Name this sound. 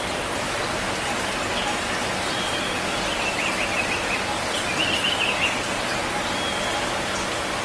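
water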